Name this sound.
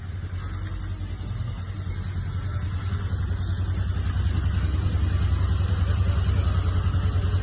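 truck engine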